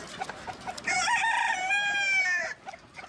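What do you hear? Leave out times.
A flock of chickens clucking rapidly.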